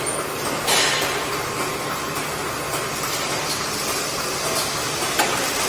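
Truck assembly-hall machinery noise: a steady, even mechanical din with two short bursts of hissing, about half a second and half a second in, and a small click near the end.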